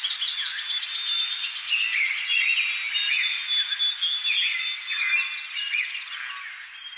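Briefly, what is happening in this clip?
Morning ambience of many small birds chirping and trilling over one another, with short thin high whistled tones among them.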